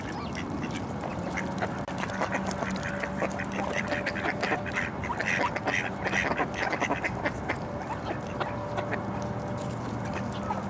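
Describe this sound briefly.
A group of mallard ducks quacking close by.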